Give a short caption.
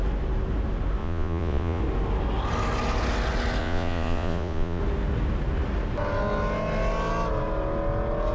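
BMW E92 M3's S65 V8 through an aftermarket exhaust, pulling through the gears: the engine note climbs slowly in pitch, drops back, and climbs again several times.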